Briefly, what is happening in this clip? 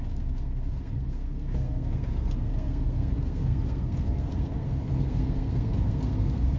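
Steady low rumble inside a moving car's cabin: engine and tyres running on a wet road.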